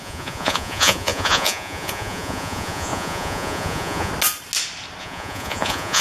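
One shot from a .22 FX Impact PCP air rifle about four seconds in, followed a quarter of a second later by the sharp crack of the pellet striking a hanging steel target. Smaller clicks come in short clusters before and after the shot.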